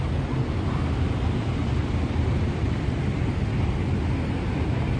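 Steady road traffic noise: the low engine rumble of jeepneys, buses, cars and scooters in congested city traffic.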